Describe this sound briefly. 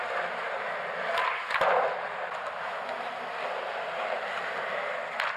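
Skateboard wheels rolling on a smooth concrete floor.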